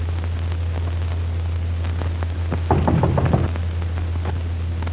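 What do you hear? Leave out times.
Knuckles knocking on a door.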